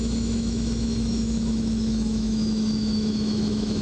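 Cabin noise of a Boeing 717-200 on descent, dominated by its rear-mounted Rolls-Royce BR715 turbofan: a steady low rumble with a strong hum and a thin high fan whine that sags slightly in pitch in the second half.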